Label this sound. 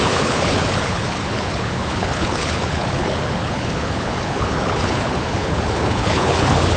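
waves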